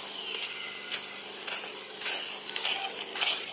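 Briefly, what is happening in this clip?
Irregular crackling rustles of leaves and debris as a baby macaque moves about in the undergrowth, over a steady low hum with a few faint high chirps.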